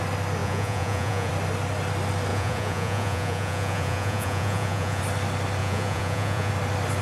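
Diesel engine of a tank-chassis bridge layer running steadily under load as its hydraulics unfold the scissor bridge: a constant low drone with a thin steady whine above it.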